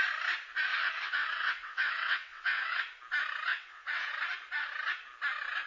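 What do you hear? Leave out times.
Macaws squawking.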